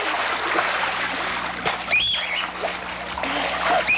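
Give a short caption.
Water splashing and churning in a swimming pool as swimmers flip and dive, with a few short high-pitched cries.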